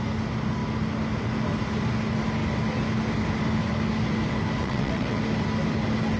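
Steady drone of idling vehicle engines with a constant hum, unchanging throughout.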